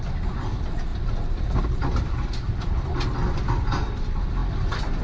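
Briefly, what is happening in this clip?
Land Rover Defender's engine running steadily as it crawls forward, with repeated crackles and scrapes of branches and twigs brushing against the vehicle.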